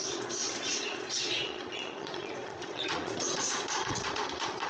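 Small marbles rolling down a wavy groove cut in a wooden board, clicking against the groove walls and each other over a steady rolling rumble. The clicking is thickest about halfway through.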